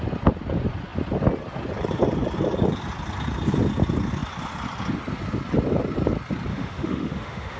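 Diesel engine of a Mack prime mover running as the truck drives slowly past, a deep uneven rumble that surges a few times.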